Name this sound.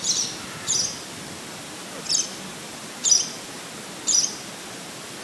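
parrot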